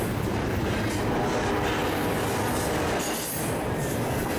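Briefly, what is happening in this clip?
Union Pacific double-stack intermodal freight train's container well cars rolling past at speed: a steady, loud rumble and rattle of steel wheels on the rails.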